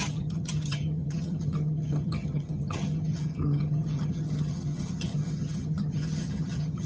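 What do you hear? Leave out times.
Biting and chewing a toasted bacon and egg sandwich and a strip of bacon: short crunching clicks from the mouth.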